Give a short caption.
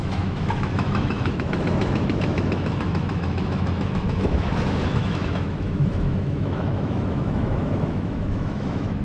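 A high-reach demolition excavator's diesel engine runs steadily under load while its crusher jaws break concrete, with debris crumbling and clattering down.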